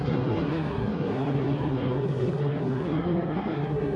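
Steady engine and road noise of a Mercedes-Benz E500's 5.5 litre V8 car on the move, heard as an even low rumble with no sudden events.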